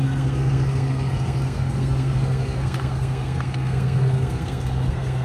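A steady, low machine hum with no change in pitch, like a running motor.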